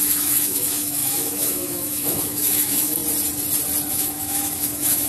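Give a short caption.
Gloved hand mixing a spice and lemon-juice marinade into raw fish fillets in a glass dish: soft wet rubbing and squishing, over a steady low hum.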